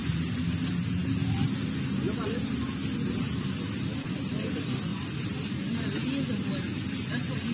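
Outdoor street noise: a steady low rumble with indistinct voices of people nearby.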